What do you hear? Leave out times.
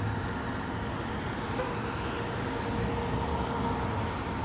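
Steady distant city traffic hum.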